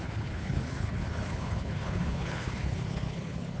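Steady low engine and road rumble of a songthaew baht bus (a converted pickup truck), heard while riding in its open back through traffic.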